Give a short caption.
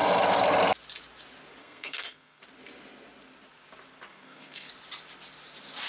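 Benchtop drill press boring into a wooden tool handle.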